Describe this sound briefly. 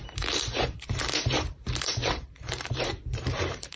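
Bead-filled crunchy slime being kneaded, squeezed and stretched by hand: dense, irregular crunching and crackling of the beads, with dull thumps as it is pressed down.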